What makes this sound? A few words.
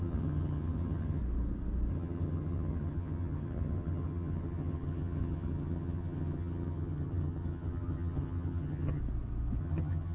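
ship engine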